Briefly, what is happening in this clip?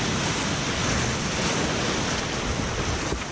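Whitewater rapids rushing and splashing close around a whitewater kayak as it paddles through a rapid, with waves breaking over the boat.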